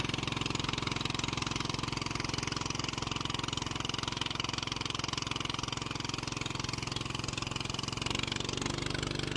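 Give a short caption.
A small boat's engine running steadily under way.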